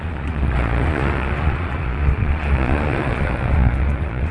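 Small waves washing up onto the sand at the water's edge, with wind rumbling on the microphone.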